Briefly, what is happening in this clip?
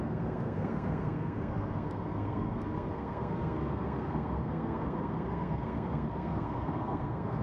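Steady road and engine noise heard inside a moving car, a constant low rumble that doesn't change.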